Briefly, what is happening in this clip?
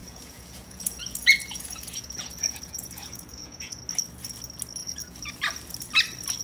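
Small dogs playing rough, with scuffling and scattered short yips and barks.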